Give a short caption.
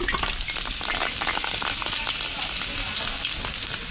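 Hot oil sizzling and crackling in a large iron wok as spices are dropped into it, with a dense patter of sharp little pops throughout.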